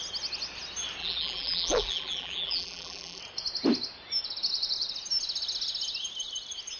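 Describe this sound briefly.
Several songbirds chirping and singing in fast trills.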